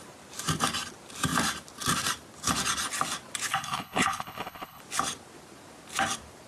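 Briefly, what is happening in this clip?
Kitchen knife slicing garlic cloves and chili peppers on a wooden cutting board.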